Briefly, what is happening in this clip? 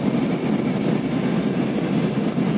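Steady road and engine noise inside a moving intercity coach.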